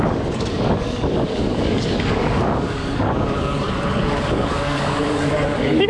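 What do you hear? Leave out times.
Rush of wind over a helmet camera and BMX tyres rolling on a dirt track during a race run, a loud, steady noise.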